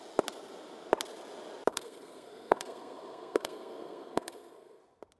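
Footsteps of hard-soled shoes on a stone floor, seven slow, even steps, each a sharp double click of heel then toe, echoing in a large hall. They fade away about four and a half seconds in.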